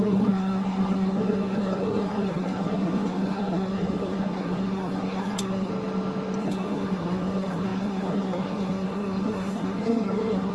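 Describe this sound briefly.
CRJ-200's twin rear-mounted GE CF34 turbofans at taxi idle, heard from inside the cabin.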